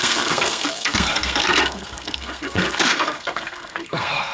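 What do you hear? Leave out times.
Well water pouring and splashing over a man's head and shoulders as he washes.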